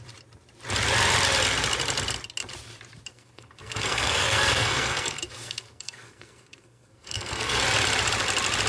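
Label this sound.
quilting machine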